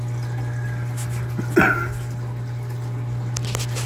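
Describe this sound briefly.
Steady low hum of a reef aquarium's pumps, with water trickling and dripping.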